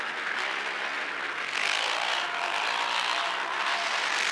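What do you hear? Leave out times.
Several racing quad (ATV) engines revving up and down as they run the track inside an arena, with their pitches rising and falling over a steady wash of noise.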